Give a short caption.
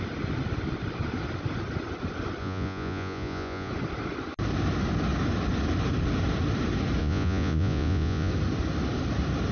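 Sea surf breaking and washing up a beach: a steady rush of waves, with wind on the microphone.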